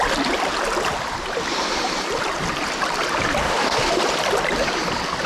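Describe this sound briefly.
Shallow river current running over gravel close by, a steady rushing of water, with a few faint clicks.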